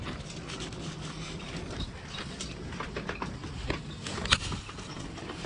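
Steady low rumble of wind on the microphone, with scattered clicks and rustles as fish and a plastic bag are handled.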